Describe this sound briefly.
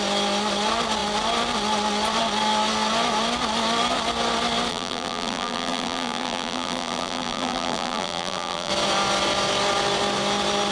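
Rally car engine heard from inside the cabin, running hard under load on a special stage.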